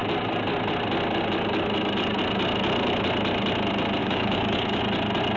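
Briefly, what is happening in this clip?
1995 Yamaha YZ250's 250 cc two-stroke single-cylinder engine idling steadily through its PST exhaust pipe and Answer Equalizer silencer, a fast, even run of firing pulses.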